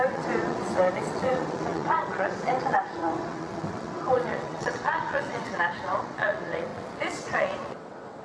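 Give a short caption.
High-speed electric trains in a station.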